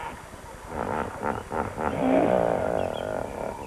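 A hippopotamus calling: a run of short grunts from about a second in, building into a longer, deeper honking call that dies away shortly before the end.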